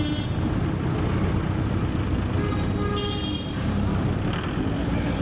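Road traffic running steadily, with car horns honking: one held toot at the start lasting about a second and another short toot about three seconds in.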